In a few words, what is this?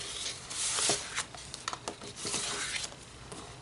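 paper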